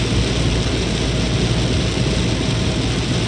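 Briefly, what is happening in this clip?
Heavy rain falling on a moving vehicle, heard from inside the cab, over a steady low rumble of engine and road noise.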